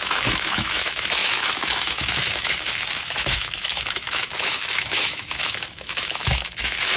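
Small plastic bags of diamond-painting drills crinkling as they are handled and laid out, with a few knocks.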